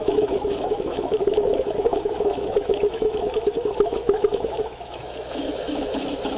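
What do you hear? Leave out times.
Scuba diver's regulator underwater: exhaled bubbles rushing and gurgling in long, loud stretches, with quieter gaps between breaths.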